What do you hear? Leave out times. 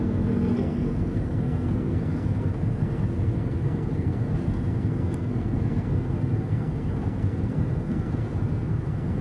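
Motorboat engine running steadily, with a low rumble and water and wind noise.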